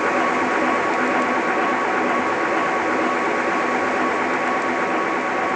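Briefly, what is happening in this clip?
Steady hiss with several steady humming tones running through it.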